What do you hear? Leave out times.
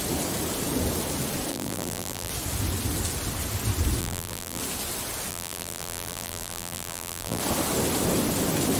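A few sparse, faint bird chirps.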